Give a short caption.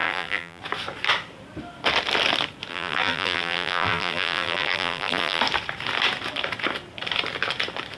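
Stiff white paper bags being opened and worked by hand, crinkling in irregular bursts with short pauses between them.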